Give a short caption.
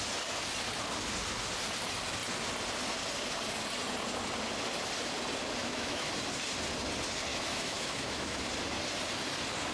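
Double-stack container cars of a long freight train rolling past close by: a steady rush and rumble of steel wheels on rail.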